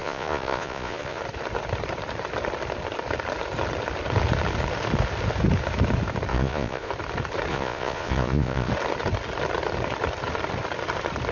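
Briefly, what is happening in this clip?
Steady rain falling, an even hiss.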